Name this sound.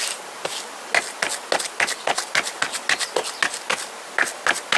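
knocking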